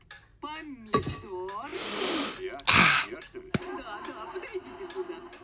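A character's wordless voice sounds: a long breathy intake about one and a half seconds in and a sharp burst of breath about a second later, then a low steady tone to the end.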